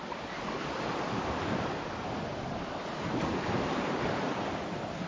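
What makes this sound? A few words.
ocean waves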